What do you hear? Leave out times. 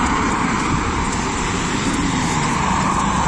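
Road traffic.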